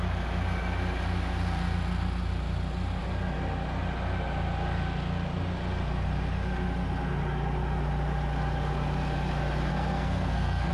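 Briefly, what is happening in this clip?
Ride-on lawn mower's engine running steadily as it mows.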